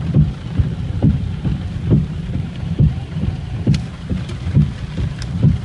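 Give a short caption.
Heavy rain on a car, heard from inside through the glass.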